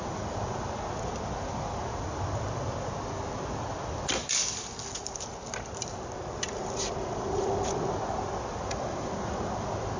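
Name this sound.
bow and arrow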